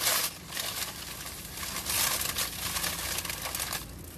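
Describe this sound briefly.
Clear plastic wrap crinkling and rustling as a wrapped sandwich is handled and eaten.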